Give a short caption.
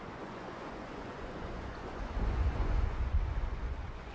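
Small Caribbean waves breaking and washing up over sand and dark rocks, a steady hiss of surf.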